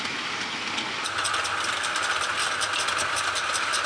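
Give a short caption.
Model railway train running along the track: a steady whirr of the locomotive's motor and rolling wagons, with fine clicking of the wheels over the rail joints.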